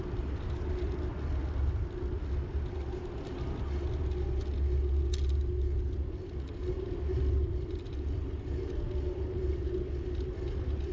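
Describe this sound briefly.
Steady low rumble and hum of a moving vehicle, with a few sharp clicks or knocks now and then.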